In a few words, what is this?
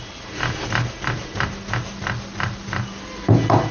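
eraser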